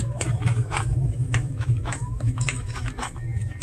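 Low, steady hum of a store interior with scattered small clicks and taps at irregular intervals, several a second.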